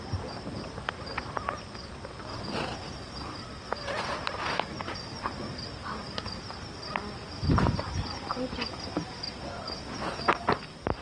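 Night insects, crickets, chirping steadily. Scattered sharp clicks and knocks sound over them, with a short low rumble about seven and a half seconds in and the loudest clicks near the end.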